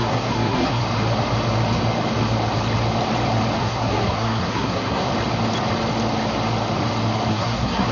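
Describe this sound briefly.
Dishwasher running: a steady motor hum with water rushing through the pump underneath.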